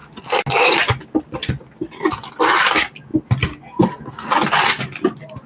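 Foil-wrapped trading-card packs crinkling and a cardboard box rustling as the packs are pulled out by hand and stacked. The sound comes in several short crackling bursts with small knocks between them.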